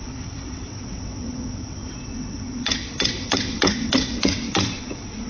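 Hammer blows on a hand tool against a wooden utility pole: seven quick, sharp strikes about three a second, starting about halfway through, driven to pull the stapled copper ground wire off the pole.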